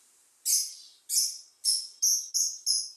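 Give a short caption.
Lovebirds calling: a sharp shriek.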